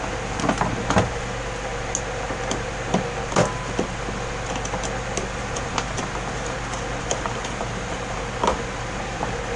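Screwdriver and fingers working wires into the screw terminals of a plastic fire-alarm call point: scattered light clicks and taps, the sharpest a little under three and a half seconds in, over a faint steady hum.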